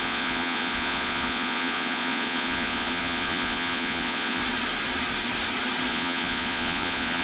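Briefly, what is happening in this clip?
Small food processor's motor running steadily as its blade grinds roasted peanuts into a crumbly meal, with an even, unchanging hum.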